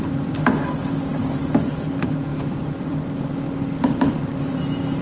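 Slotted plastic spatula knocking and scraping against a ceramic-coated frying pan while stirring a tadka of oil, dry red chilies and onion: a few sharp knocks spread out, two in quick succession about four seconds in, over a low steady hum.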